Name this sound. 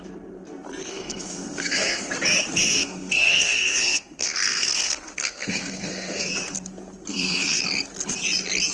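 animal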